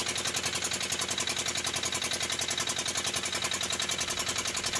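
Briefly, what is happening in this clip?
Outrigger banca boat's engine running steadily under way, a loud, fast, even rattle of exhaust pops.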